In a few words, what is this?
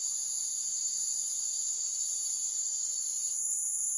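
insects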